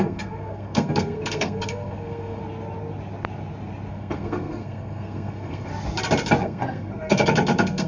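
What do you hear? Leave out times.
Mechanical speaking clock's machinery running with a steady low hum, broken by short bursts of rattling mechanical clatter as its mechanism is worked by hand.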